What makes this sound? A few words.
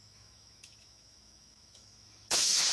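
gunshot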